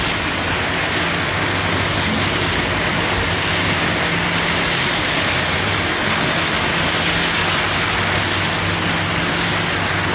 Sao Martinho de Sardoura, Portugal - São Martinho de Sardoura, Portugal
São Martinho de Sardoura, Portugal Mapa Sonoro do Rio Douro Douro River Sound Map
17 February 2014